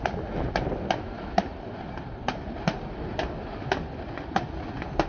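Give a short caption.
Distant fireworks display going off.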